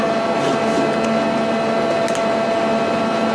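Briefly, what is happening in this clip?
Steady hum with a constant whine from an idle CNC lathe, spindle stopped, and a few sharp clicks of keys pressed on its Fanuc control panel.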